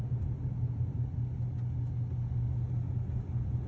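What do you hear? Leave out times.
Steady road and engine rumble inside a moving vehicle's cab.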